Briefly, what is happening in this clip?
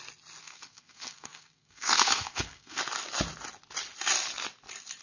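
Clear plastic shrink wrap being torn and crumpled off a book by hand, in irregular crinkling bursts.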